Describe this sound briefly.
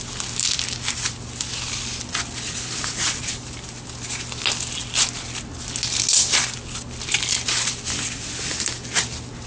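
Hands kneading and stretching crunchy microfloam slime, white glue slime packed with tiny foam beads, which crackles and snaps irregularly.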